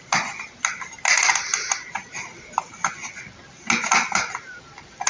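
Hard plastic parts of an Epson ink-tank printer's print-head carriage clicking and rattling as its cover is pried and worked loose, with a screwdriver among the parts. The clicks are sharp and scattered, with a quick cluster just over a second in and another about four seconds in.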